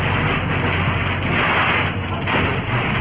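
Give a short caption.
Plastic bags rustling and crinkling as speaker drivers are handled and unwrapped.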